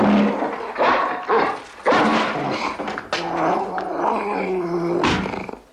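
A dog growling and barking in a run of loud, rough bursts.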